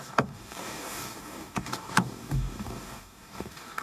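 A few sharp plastic clicks from a car sun visor's vanity mirror cover being snapped shut and open, which switches its courtesy light off and on. A soft low thump of handling comes just after the loudest click.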